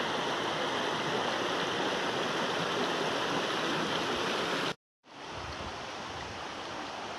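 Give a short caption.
Steady rush of running river water.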